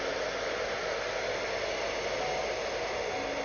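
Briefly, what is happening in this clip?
Hair dryer running steadily with an even, unbroken noise, used as white noise to soothe babies.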